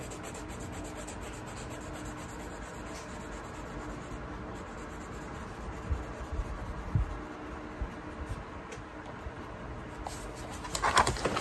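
Prismacolor Col-Erase colored pencil shading a gradient on sketchbook paper, faint and steady. Near the end come a few louder knocks and handling noises as the sketchbook is lifted.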